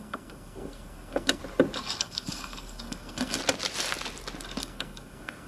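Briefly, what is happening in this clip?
Round plastic LEGO Art 1x1 dot tiles being pressed onto the studs of a baseplate, close-miked: a string of small, sharp plastic clicks and taps at an uneven pace.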